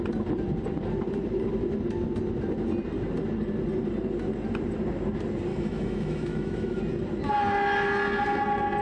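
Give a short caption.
Passenger train running along the track with a steady rumble and rail clatter.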